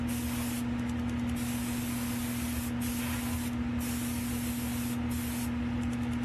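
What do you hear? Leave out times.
Airbrush hissing as it sprays acrylic paint, in spurts that stop briefly several times as the trigger is released, over a steady low hum.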